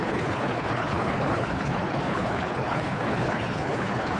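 Shallow creek water running steadily over rocks and a small riffle.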